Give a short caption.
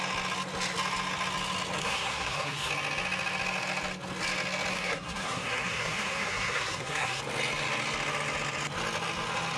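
Ryobi 405 mm scroll saw running steadily, its blade cutting through a sheet.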